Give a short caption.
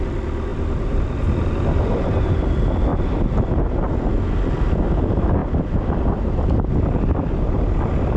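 Car driving through city traffic.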